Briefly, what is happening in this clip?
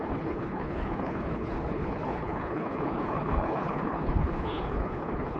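Boeing 777 airliner's twin turbofan engines at takeoff thrust as the jet rolls down the runway and lifts off.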